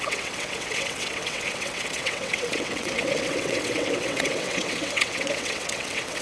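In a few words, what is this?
scuba bubbles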